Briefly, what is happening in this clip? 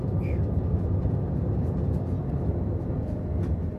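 ÖBB class 1016 electric locomotive running along the track, heard inside the driver's cab: a steady low rumble of running noise.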